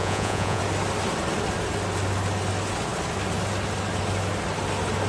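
Rice combine harvester working in the field: a steady low engine hum under an even mechanical rush from the cutting and threshing machinery.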